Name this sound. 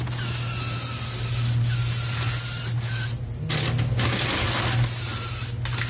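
spray gun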